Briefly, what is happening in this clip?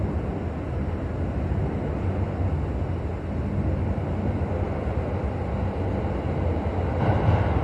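Chiyoda Line subway train approaching through the tunnel and running into an underground station platform.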